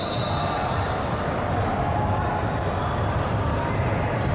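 Echoing din of a busy indoor volleyball gym: volleyballs thudding on the hardwood floor amid indistinct voices.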